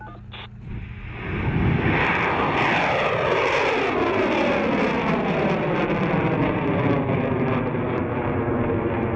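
Stiga rocket's engine igniting and lifting off. The roar builds about a second in, then holds loud and steady as the rocket climbs away, with a set of tones sliding steadily down in pitch through it.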